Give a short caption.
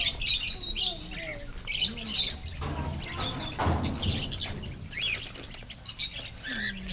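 Birds chirping in quick clusters of high notes, several times over.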